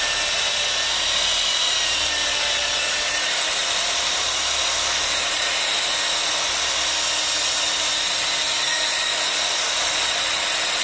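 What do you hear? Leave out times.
Electric polisher running a sanding disc over wet glass to grind out fine swirl scratches: a steady motor whine with the hiss of the pad on the glass, its pitch wavering slightly now and then as the pad is worked.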